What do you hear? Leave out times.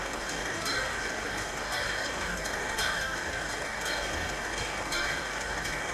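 Level-crossing warning bell.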